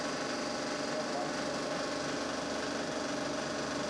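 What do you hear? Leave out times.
Cinema film projector running steadily, a constant mechanical whirr.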